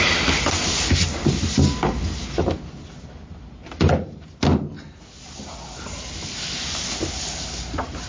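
Cards and hands tapping on a wooden tabletop: a run of soft taps, then two sharp knocks a little over half a second apart, the loudest sounds. A faint hiss swells and fades after them.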